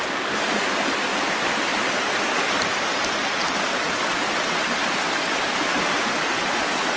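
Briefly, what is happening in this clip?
Fast forest stream rushing over rocks and small rapids, a steady wash of water noise.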